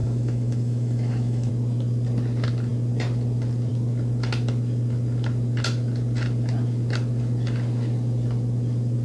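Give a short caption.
Scattered light clicks and taps of a metal hex driver turning small screws into the plastic link mounts of an RC crawler chassis.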